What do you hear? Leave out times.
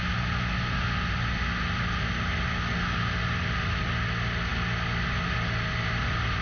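Motorcycle engine running at low road speed, a steady drone that rises and falls a little in pitch, under a steady hiss of wind and road noise.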